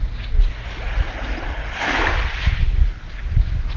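Gentle waves of a calm sea lapping onto a sandy shore, with one soft wash about two seconds in. A low wind rumble on the microphone runs underneath.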